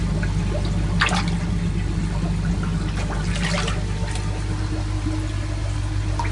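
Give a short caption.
Water running and sloshing in a tank of live fish over a steady low hum.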